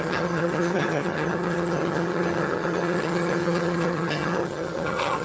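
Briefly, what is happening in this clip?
Steady mechanical hum of a rotisserie cooker's motor turning the chicken spits, with a few faint clicks.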